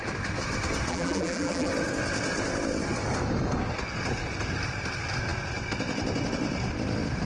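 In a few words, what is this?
dirt bike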